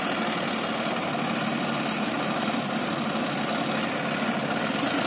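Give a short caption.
Diesel engines running steadily together: a John Deere 5045D tractor idling while a JCB backhoe loader works beside it, loading earth into the tractor's trolley.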